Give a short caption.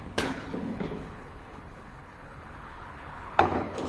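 Hard plastic knocks and rattles as the battery compartment cover in a Mercedes W211's engine bay is unscrewed and lifted out.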